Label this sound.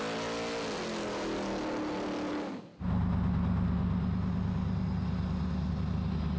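truck engine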